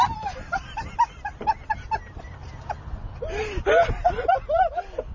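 A person giggling in short, high-pitched, rhythmic bursts, then a second bout of laughter a little after halfway through.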